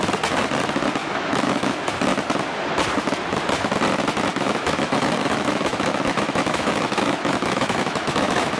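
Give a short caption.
Aerial fireworks in a dense, unbroken barrage: shell bursts and crackling reports following one another so fast that they run together, steady in loudness with no pause.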